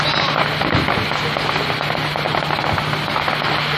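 Aerial fireworks display: a dense, irregular run of sharp pops and crackles from bursting shells.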